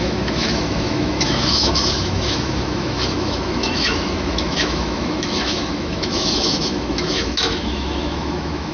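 Metal ladle scraping and knocking against a steel kadai as thick frying masala paste is stirred, over a steady low hum. One sharp clank near the end is the loudest sound.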